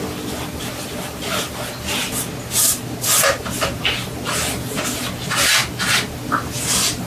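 Paintbrush stroking and dabbing acrylic paint onto a stretched canvas: a series of short brush strokes, the first about one and a half seconds in, the loudest near the middle and again about five and a half seconds in.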